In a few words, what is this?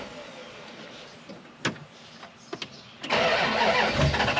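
truck engine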